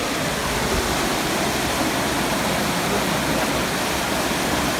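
Water gushing through a sluice in a canal lock gate and churning into the lock chamber as the lock levels: a steady, unbroken rush.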